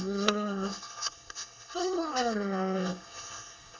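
A husky 'talking': a long, level, pitched call that stops about a second in, then a second call about two seconds in that starts high and slides down in pitch. A single sharp click sounds about half a second in.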